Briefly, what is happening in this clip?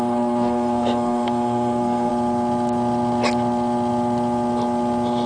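Steady electrical hum made of several held tones stacked one above another, with a few faint clicks.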